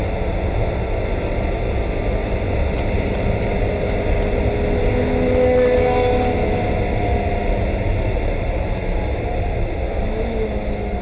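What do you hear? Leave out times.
Mazda Miata race car's four-cylinder engine heard from inside the cabin under hard driving.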